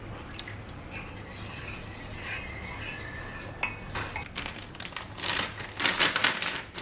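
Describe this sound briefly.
Kitchen prep sounds: a soft trickle of liquid being poured into a dish.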